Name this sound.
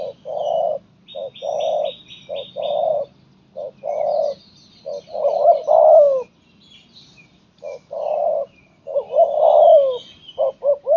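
dove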